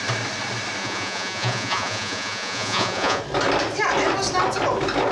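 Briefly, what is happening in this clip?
Hand-cranked honey extractor spinning honeycomb frames in its stainless steel drum to fling the honey out.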